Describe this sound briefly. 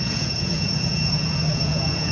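Steady high-pitched insect drone, typical of cicadas, unbroken throughout, over a low rumble.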